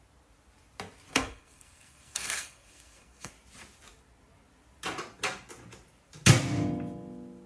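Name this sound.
microwave oven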